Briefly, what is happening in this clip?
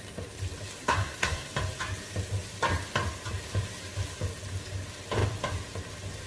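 Sliced onions sizzling in hot oil in a stainless steel pot, with a spatula scraping and knocking against the pot's bottom and sides as they are stirred.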